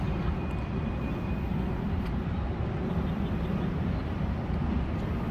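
Steady city traffic noise: a low, even rumble of passing vehicles.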